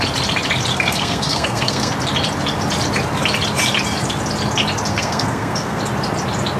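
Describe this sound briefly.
Hot oil sizzling steadily as sliced plantains fry, with many small pops and crackles.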